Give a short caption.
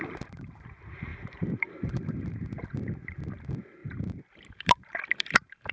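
Underwater water noise around a swimmer's camera, gurgling in uneven low rumbles.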